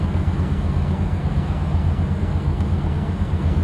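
A ship under way: a steady low rumble with an even haze of noise above it.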